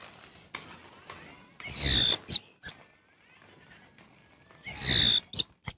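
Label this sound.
thrush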